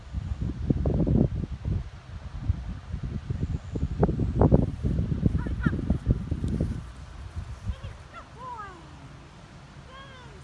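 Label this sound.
wind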